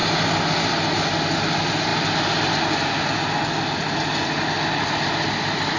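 New Holland self-propelled forage harvester running at work, picking up and chopping a grass swath: a steady heavy engine drone with held higher tones, growing slightly fainter as it moves away.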